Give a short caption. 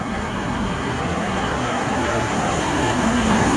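Two-car Hunter railcar diesel multiple unit pulling into the platform.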